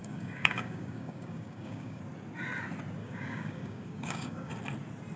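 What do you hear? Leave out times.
Several short crow caws over a low steady background, with a few sharp clicks.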